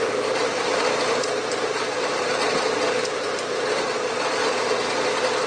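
Vertical milling machine's spindle running steadily with a constant hum while a center drill cuts a starting hole in the workpiece.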